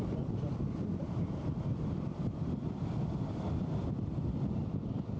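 Steady wind buffeting the microphone of a camera riding in a moving car, over the low rumble of the car driving along a narrow country lane.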